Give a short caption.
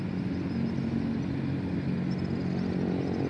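Road traffic.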